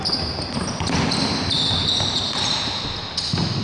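Basketball game play on an indoor court: a basketball bouncing with sharp thuds, one strongest about a second in, and high-pitched sneaker squeaks on the floor that shift in pitch through most of the stretch.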